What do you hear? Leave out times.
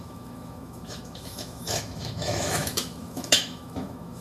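Fillet knife trimming a jack fillet on a plastic cutting board: scattered sharp clicks and taps of the blade against the board.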